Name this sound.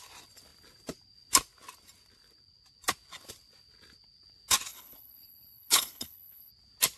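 knocking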